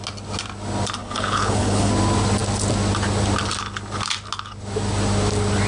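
Irregular light clicks and clinks of small metal earring hooks and polymer clay charms being handled over a plastic organizer box, with a sharper click about four seconds in, over a low steady hum.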